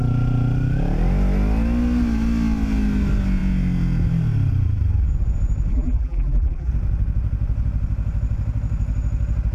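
Kawasaki Ninja 300 parallel-twin engine revving up under acceleration for about two and a half seconds, then dropping back as the throttle closes. From about four and a half seconds in it runs low and steady under wind and road noise on the helmet microphone.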